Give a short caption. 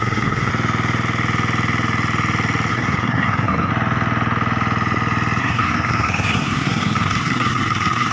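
Hand tractor (kuliglig) engine running steadily as the machine works a muddy, flooded rice paddy.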